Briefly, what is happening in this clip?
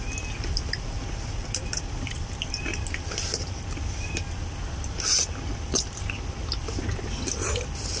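A person eating spaghetti: faint chewing and mouth sounds, with scattered short clicks of a metal fork against a plastic takeaway tub.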